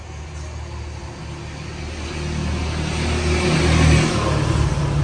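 A motor vehicle's engine rumble growing louder as it comes close, loudest about four seconds in, with some tyre hiss at the peak.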